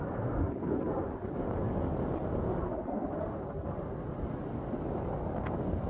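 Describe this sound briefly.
Twin-engine jet airliner passing overhead: loud, steady jet engine noise, heavy in the low end.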